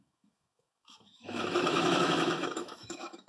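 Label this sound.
sewing machine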